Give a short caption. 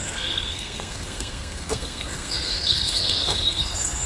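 Wild songbirds singing.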